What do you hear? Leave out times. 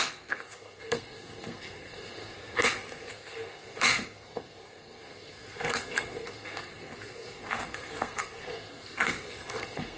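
Small kitchen knife cutting radish into small pieces, the blade tapping the cutting board in sharp, irregular clicks with quiet gaps between.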